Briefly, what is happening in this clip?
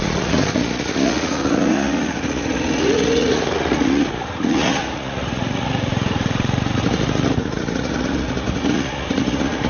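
Dirt bike engine running as it is ridden along a trail, its revs rising and falling over and over with the throttle.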